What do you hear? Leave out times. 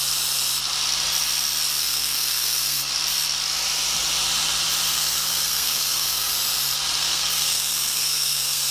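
Angle grinder with a flap disc running steadily and grinding the steel cutting teeth of a hedge trimmer blade, a continuous high whine and rasp of metal being ground.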